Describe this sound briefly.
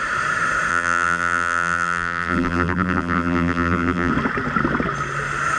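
Scuba diver breathing through a regulator, heard from the camera underwater: a high hiss on each inhale alternates with a bubbling gurgle on each exhale, about five breaths in slow, even rhythm. A steady hum runs underneath.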